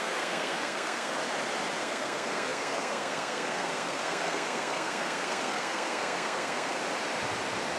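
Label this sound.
waterfall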